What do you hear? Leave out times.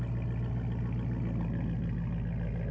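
Chrysler 300S exhaust with the engine idling steadily just after a start, the engine already warm from earlier driving.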